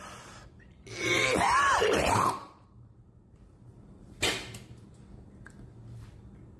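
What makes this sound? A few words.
human voice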